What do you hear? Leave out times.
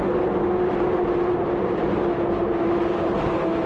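Merida bicycle freewheeling fast down an asphalt road: a steady rush of wind on the microphone with a tyre hum whose pitch slowly sinks.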